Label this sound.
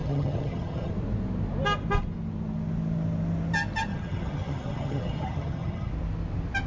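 sports car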